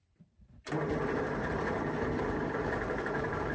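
A 12-volt electric winch switches on abruptly about half a second in and runs steadily under heavy load, drawing around 345 amps from the batteries.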